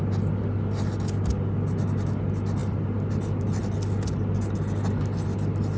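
Pen writing by hand on paper: a run of faint, short scratching strokes as a word is written out, over a steady low hum.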